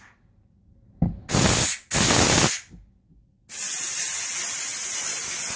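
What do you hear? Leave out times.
McCulloch MC1375 steam cleaner's nozzle blasting steam in four bursts.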